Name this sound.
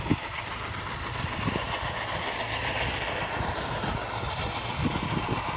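steam locomotive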